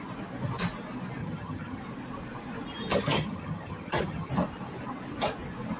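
Irregular sharp clicks at a computer, about six in all, with two close together a little past two and a half seconds in.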